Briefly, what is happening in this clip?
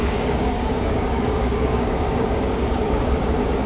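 Aquarium air stone bubbling steadily in a fish tank, with a low steady hum underneath.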